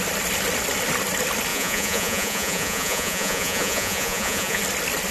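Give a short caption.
A brook running: an even, unbroken rush of flowing water.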